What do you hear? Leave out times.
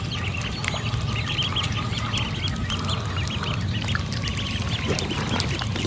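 A flock of ducklings peeping: many faint, high, short chirps overlapping without a break.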